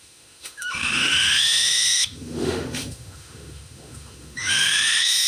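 Young pet raptor giving two long, loud screeching calls, each rising slightly in pitch, about a second and a half apart, with a softer, lower sound between them.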